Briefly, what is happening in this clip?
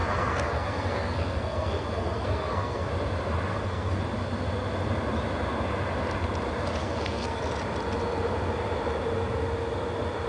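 Freight train rolling away, a steady rumble of wheels on rails that slowly fades as the last car recedes.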